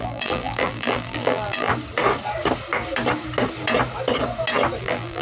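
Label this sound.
spoon stirring pot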